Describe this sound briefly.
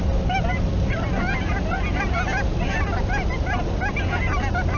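A large flock of geese calling in flight, a dense chorus of many overlapping honks.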